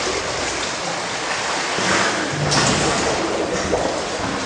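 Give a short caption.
Sea water sloshing and washing in a sea cave: a steady rush of waves with a few brief splashes.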